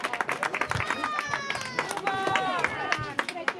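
Audience clapping, with high-pitched children's voices calling out over it from about a second in.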